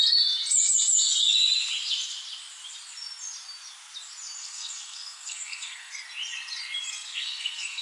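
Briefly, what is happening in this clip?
Birds singing: a varied mix of chirps, trills and whistled phrases.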